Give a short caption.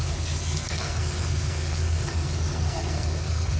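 Shankarpali dough pieces deep-frying in hot oil in a metal kadhai, a steady sizzle. A few sharp metal clinks come through as a perforated slotted spoon turns them against the pan.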